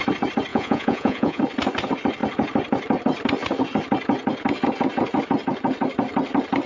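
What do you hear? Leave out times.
Kubota single-cylinder diesel engine running with a steady, rapid firing beat.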